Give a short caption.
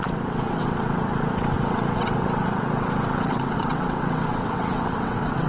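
Steady hum of rooftop ventilation fans running, a drone with several fixed pitches over an airy hiss, with a few light knocks scattered through it.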